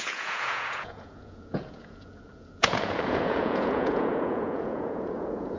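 Two gunshots about two and a half seconds apart, each followed by a long echo that fades away; the second shot is the louder and its echo dies out over about three seconds. A couple of faint clicks come between the shots.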